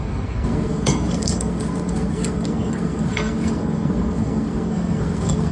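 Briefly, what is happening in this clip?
Metal fork cutting into a piece of baklava on a ceramic plate: scattered sharp clicks and scrapes of the utensil against the plate.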